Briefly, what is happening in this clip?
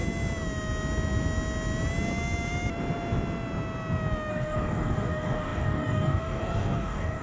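Electric motor and pusher propeller of a cardboard RC airplane whining steadily in flight, heard from an onboard camera with wind rushing over the microphone.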